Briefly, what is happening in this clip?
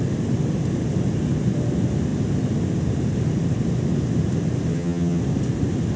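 Steady airliner cabin noise heard from a passenger seat: the low, even rush of the jet engines and airflow as the aircraft descends toward landing.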